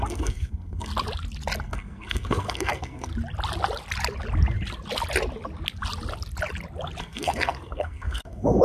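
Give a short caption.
Kayak paddling on calm water: irregular splashes as the paddle blades dip, with water trickling and dripping off them.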